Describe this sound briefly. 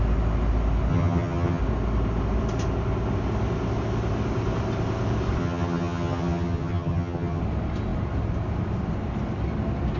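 A Volvo bus's engine and road noise heard from inside the cabin, running steadily as the bus drives along.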